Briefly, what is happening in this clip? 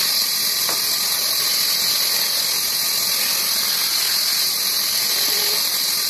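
Large sawmill band saw running and cutting through a wooden block, a steady high hiss.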